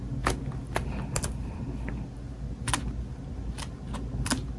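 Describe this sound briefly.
Serama bantam roosters pecking and tearing at napa cabbage leaves.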